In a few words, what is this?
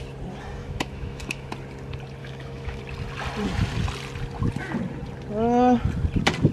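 crab pot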